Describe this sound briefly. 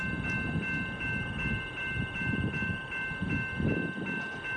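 A steady chord of high tones held throughout, over gusts of wind buffeting the microphone.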